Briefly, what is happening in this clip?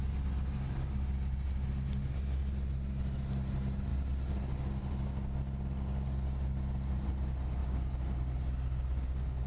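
Piper PA-28-161 Warrior's four-cylinder Lycoming engine and propeller droning steadily, heard from inside the cabin on final approach.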